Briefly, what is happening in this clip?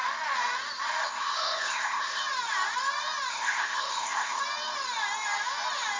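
Angle grinder cutting the sink opening in a granite countertop.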